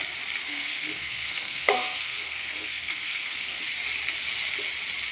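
Onion-tomato masala sizzling steadily as it fries in oil in a non-stick pan while it is stirred with a wooden spatula, with a couple of brief sharper scrapes, one just after the start and one about one and a half seconds in. The masala is being roasted down until it is well fried.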